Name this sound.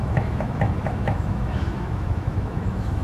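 clicking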